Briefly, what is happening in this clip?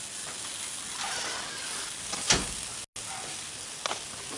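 Skewered chicken sizzling on a wire grill over charcoal: a steady hiss with scattered pops and crackles. The sound drops out briefly a few times.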